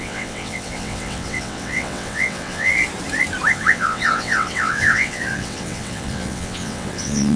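White-rumped shama singing: a string of short whistled notes and chirps, with a quick run of sharp notes in the middle. A low hum comes in near the end.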